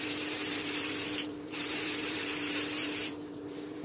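Aerosol can of Lacura hairspray spraying in two long hisses, with a short break about one and a half seconds in.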